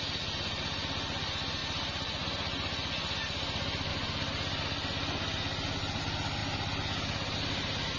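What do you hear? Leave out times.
Engine-driven mobile bandsaw mill running steadily while sengon logs are fed through the blade and sawn.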